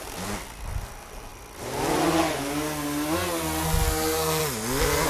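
Autel EVO II Pro quadcopter's motors and propellers spinning up as the drone lifts off: a buzzing hum that turns loud about one and a half seconds in, wavers in pitch and dips briefly near the end, then holds steady.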